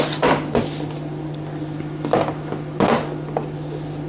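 Handling noises as a wireless microphone receiver and its styrofoam packing are lifted out of a cardboard box: a few sharp knocks and rustles, the loudest about half a second in and about three seconds in, over a steady low hum.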